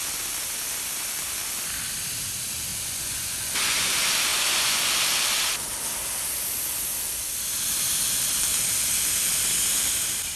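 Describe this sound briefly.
A few sharp clicks and rattles.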